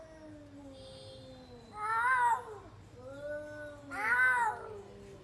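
Ginger cat howling. It gives a long, low call that slides downward, then two loud howls that rise and fall, about two seconds apart, with a softer one between them.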